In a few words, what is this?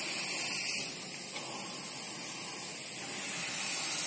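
steam locomotive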